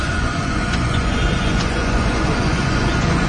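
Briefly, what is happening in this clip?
Batter-coated pav sizzling as it deep-fries in a large kadai of hot oil, a steady hiss over a low rumble, with a few faint clicks.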